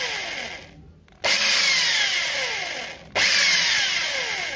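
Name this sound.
electric drill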